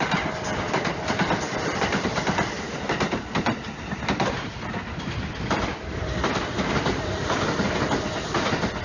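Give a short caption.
Kintetsu electric train passing close by, its wheels clattering rapidly over the rail joints.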